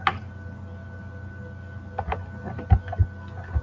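A few faint scattered clicks and taps over a low, steady hum, with one sharper click near the start.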